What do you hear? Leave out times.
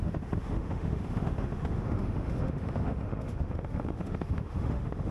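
Wind rushing over the microphone of a road bike ridden at time-trial speed, a steady low rush with no let-up.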